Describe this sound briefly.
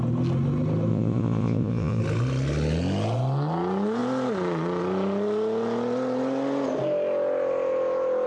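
Nissan GT-R R35 twin-turbo V6 idling and being revved in quick blips from a standstill, about eight rises and falls in pitch, with sharp cracks from the exhaust at some of the peaks.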